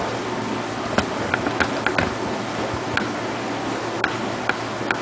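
Pit bull's mouth smacking and clicking as it licks and chews peanut butter: about ten sharp, irregular clicks, several in a quick run between one and a half and two and a half seconds in, over a steady faint hiss.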